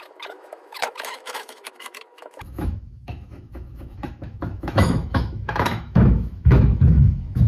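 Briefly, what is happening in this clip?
Draw knife shaving a hickory axe handle down to fit the axe head: a run of quick, irregular scraping strokes of the blade across the wood.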